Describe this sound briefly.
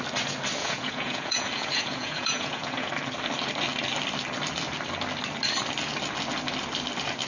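A pot of potatoes and meat cutlets simmering in sauce in an aluminium kazan: a steady bubbling, broken by a few sharp clinks of the lid and a metal spoon against the pot.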